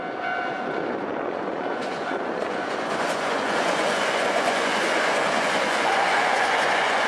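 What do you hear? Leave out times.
Hankyu electric trains running across a steel girder railway bridge: steady wheel-on-rail noise with clickety-clack and a steady high hum through parts.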